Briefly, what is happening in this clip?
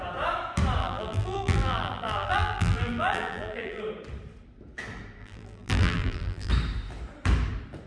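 Basketball dribbled hard and fast on a hardwood court in quick, irregular clusters of bounces, with short pauses between moves. Brief sneaker squeaks come in now and then.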